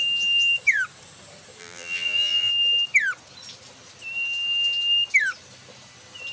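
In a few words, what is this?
iora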